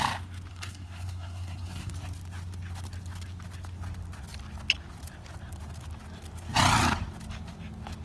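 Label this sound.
horse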